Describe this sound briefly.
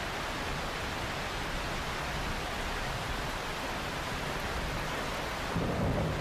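Steady heavy rain falling on leaves and plants.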